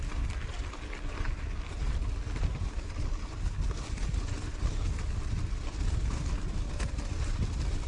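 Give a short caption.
Mountain bike rolling over rocks and gravel.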